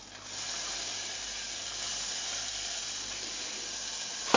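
Finely chopped onions sizzling in hot melted butter in a saucepan, the sizzle starting about half a second in as they go into the pan and running on steadily. A short knock near the end.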